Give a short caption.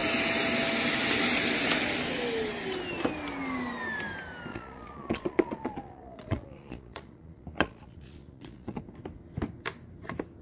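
Shark upright vacuum running steadily over a shag rug.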